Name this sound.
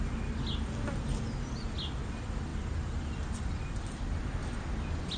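hum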